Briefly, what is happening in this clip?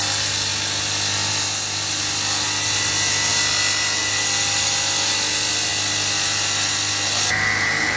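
Bench grinder running with a steady motor hum while rusty steel pliers are pressed against its spinning wheel to grind and polish off the rust.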